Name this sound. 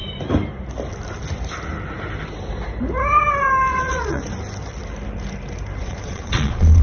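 cat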